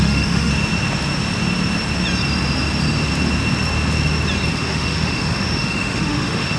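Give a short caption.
Outdoor ambience: a steady low rumble under a constant high-pitched whine, with a few faint chirps.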